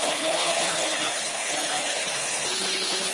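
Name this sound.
chainsaw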